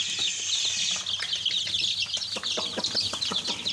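A brood of newly hatched chicks peeping continuously, many short high cheeps overlapping one another. Scattered light taps join in from about one and a half seconds in.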